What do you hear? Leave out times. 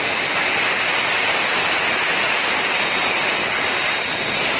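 Backpack wall chaser's 5700 W electric motor running with no load, driving the cutting head through its flexible shaft, with a steady high whine over a rushing noise.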